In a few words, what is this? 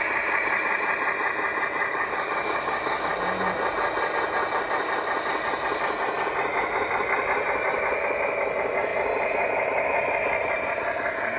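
sound module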